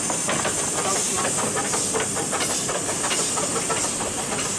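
Small narrow-gauge steam locomotive getting under way, steam hissing out around its cylinders, with a run of short sharp beats several times a second.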